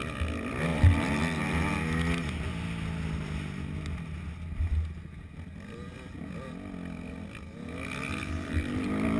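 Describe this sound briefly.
Yamaha YZ250F four-stroke single-cylinder dirt bike engine heard from the rider's helmet camera, revving up and dropping back again and again through gear changes while being ridden hard around a motocross track, with other dirt bikes' engines nearby.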